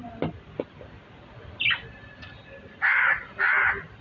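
A crow cawing twice, two harsh calls about half a second apart near the end, after a couple of short clicks.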